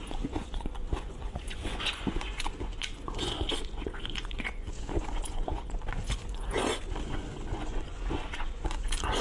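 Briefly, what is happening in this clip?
Close-miked eating of seafood: biting and chewing with many short, sharp clicks and snaps coming irregularly throughout.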